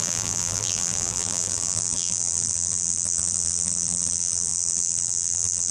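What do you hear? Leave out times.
Steady high-pitched chorus of singing insects, a continuous trill, with a few short high chirps scattered through it and a faint low hum underneath.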